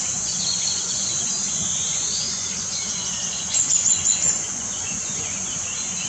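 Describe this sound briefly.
Insects chirring steadily in a high, unbroken band, with scattered short bird chirps.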